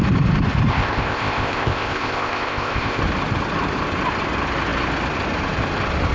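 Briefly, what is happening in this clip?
Railway level crossing warning signal ringing steadily while the red lights flash, with low rumbles coming and going beneath it.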